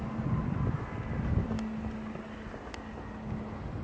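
Wind buffeting the microphone with a low rumble, under a steady low hum. Two sharp footfalls on steel grating stairs come about two and three seconds in.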